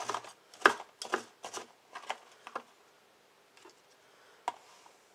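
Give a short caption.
Knife and fork cutting lettuce in a plastic bowl: irregular crisp crunches and light taps of the blade and tines against the bowl.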